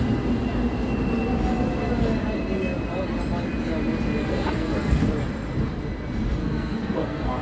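Hong Kong double-decker electric tram running along its tracks, heard on board: a steady rumble of wheels on rail, with faint whining tones that slide slowly lower in pitch.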